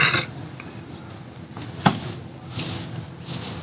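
A hooded sweatshirt being pulled off over a man's head: a short loud breathy huff, muffled by the fabric, just after the start, then soft rustling of cloth with a small click about two seconds in.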